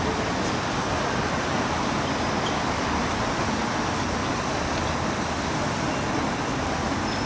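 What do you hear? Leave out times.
Light city traffic on wet roads.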